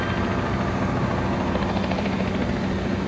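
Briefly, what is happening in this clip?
Eurocopter EC130 B4 helicopter running on the ground at idle after landing, its Turbomeca Arriel turboshaft and rotors making a steady hum with a few held low tones.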